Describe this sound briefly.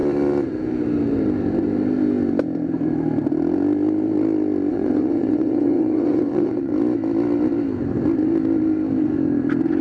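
Sport 4x2 quad (ATV) engine ridden hard on a muddy race track, its pitch rising and falling continually with the throttle.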